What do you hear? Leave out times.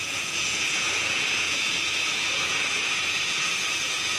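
Gas welding torch flame hissing steadily while filler rod is melted onto a damaged ship propeller blade.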